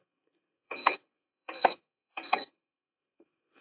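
Redmond RMC-M38 multicooker's control panel beeping three times in quick succession, once for each press of its minus button as the cooking time is stepped down.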